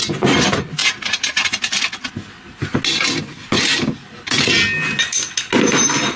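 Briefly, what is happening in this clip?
Electric drill boring through thin-walled rectangular steel tubing, in two runs.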